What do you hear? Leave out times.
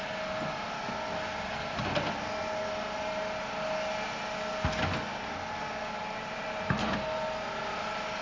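Large hydraulic crawler excavator running steadily, its engine and hydraulics giving a constant whine, with four sharp knocks as the bucket works the dirt slope.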